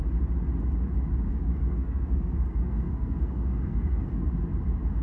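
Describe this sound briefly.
Steady, loud low rumble of Boeing 737-800 cabin noise, with a few faint ticks.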